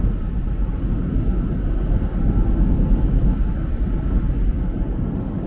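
Large car ferry's engines running with a steady low rumble and deep hum as it gets ready to leave the quay.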